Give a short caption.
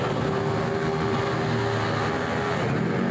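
Several small racing motorcycles running hard as a pack approaches, their engine notes overlapping and rising and falling in pitch.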